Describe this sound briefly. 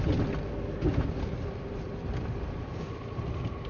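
Inside a pickup truck's cab while it is driven slowly with a fifth-wheel camper in tow.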